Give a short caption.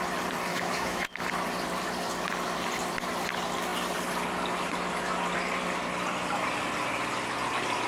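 Steady running and splashing water from a fish tank's filter.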